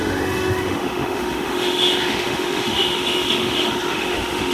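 Electric suction machine for wet cupping running with a steady hum.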